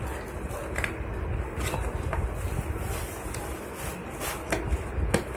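Hands working a fabric seat cover over the moulded plastic seat of a baby walker: scattered rustles of cloth with short clicks and taps of plastic, a few sharper ones near the end.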